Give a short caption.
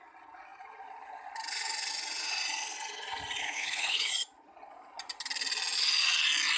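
Curved steel blade being ground on a pedal-driven grinding wheel, throwing sparks.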